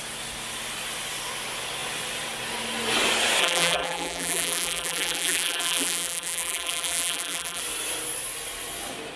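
Electric MST rear-wheel-drive RC drift car running on a concrete floor: motor whine and tyres scrubbing as it slides. It gets loudest as it passes close, about two and a half to three and a half seconds in.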